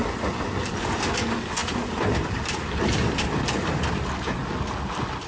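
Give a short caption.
Heavy dump truck running, its engine a steady low drone under a scatter of short knocks and rattles.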